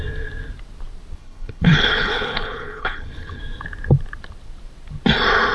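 Freediver breathing hard at the surface after a deep dive, heard close up through the mask-mounted camera: two long, hissing breaths a few seconds apart, with small splashes and knocks of water in between.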